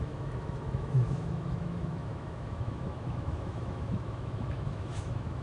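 Steady low rumble of a car heard from inside its cabin: engine hum and road noise.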